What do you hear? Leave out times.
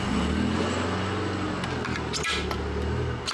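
1994 Plymouth Colt's engine idling.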